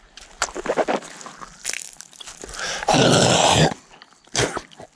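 Boots crunching and scuffing on a gravel road: scattered light crunches, a louder scraping rasp about three seconds in, and two sharp clicks near the end.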